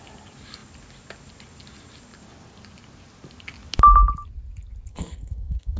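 A cat chewing and licking treats from a hand, heard as faint wet clicks. About three and a half seconds in comes a sudden knock with a brief ringing beep, followed by a couple of seconds of low rumbling.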